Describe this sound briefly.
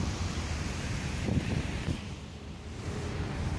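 Steady rushing noise of fountain water splashing, mixed with wind buffeting the microphone.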